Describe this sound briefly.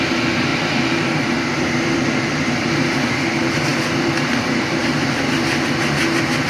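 Steady mechanical hum and hiss, with a few light clicks of a metal ladle against the pan.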